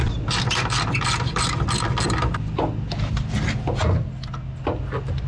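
Ratchet wrench clicking in quick, uneven runs as a fastener near the HICAS lines is worked, over a steady low hum.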